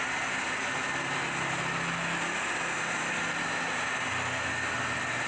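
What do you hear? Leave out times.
Handheld heat gun blowing a steady hiss of hot air while tint film is heat-shrunk onto a car windscreen.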